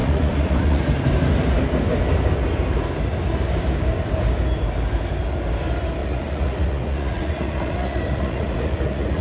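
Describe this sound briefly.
Autorack freight cars of a CSX train rolling past at speed.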